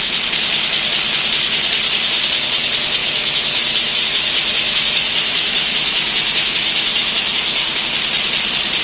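Refrigeration plant keeping the ice block frozen: a steady hiss with a faint low hum underneath, unchanging throughout.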